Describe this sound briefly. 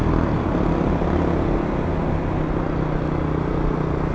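Honda Vario 125 scooter ride heard from the rider's helmet: the engine running steadily under wind rumble on the microphone, with other traffic passing.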